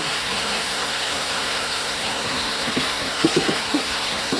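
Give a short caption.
Shrimp, chicken and spring onions sizzling as they stir-fry in a wok.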